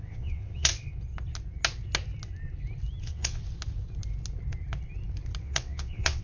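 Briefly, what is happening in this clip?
Irregular sharp clicks and crackles over a steady low rumble, from gloved hands handling and pressing raw chicken pieces into breadcrumbs on a plate.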